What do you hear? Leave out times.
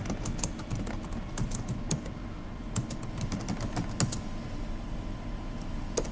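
Typing on a computer keyboard: irregular runs of key clicks.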